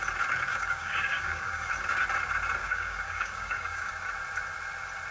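Air-cooled VW Baja Bug engine running steadily at low revs, heard from inside the cabin, with scattered light clicks and rattles.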